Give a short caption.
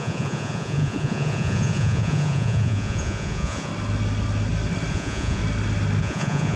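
Kubota L4018 tractor's diesel engine running steadily as it pulls a rear rotary implement through dried corn stalks.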